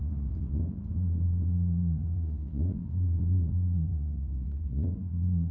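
Subaru Legacy's engine heard from inside the cabin, its pitch jumping up in three quick throttle blips about a half, two and a half and four and a half seconds in. These are rev-matched heel-toe downshifts under braking, taking the car down through the gears to first.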